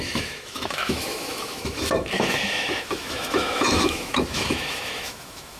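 Hands working a brake caliper bracket and its rubber-booted slide pins: scattered light metal clicks and knocks with some rubbing, and one sharper click a little over one and a half seconds in.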